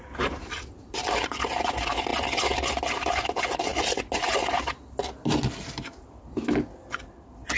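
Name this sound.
palette knife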